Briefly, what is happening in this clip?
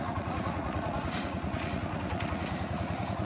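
Portable concrete mixer's engine running steadily at a constant speed, a continuous even drone.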